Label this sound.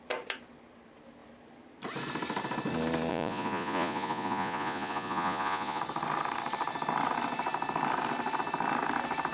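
dough sheeter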